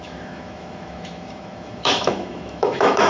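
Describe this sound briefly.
Sharp clicks and knocks of small plastic and metal pump parts being handled and set down on a wooden table.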